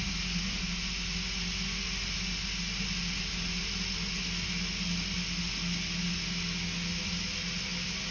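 Electric passenger train running at speed, heard from inside the carriage: a steady rumble of wheels on the rails with a constant low hum.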